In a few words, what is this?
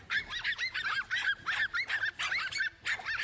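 animal calls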